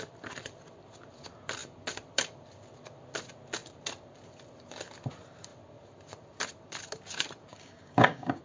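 Tarot cards being handled on a table: scattered soft clicks and taps, about one or two a second, with a louder pair near the end.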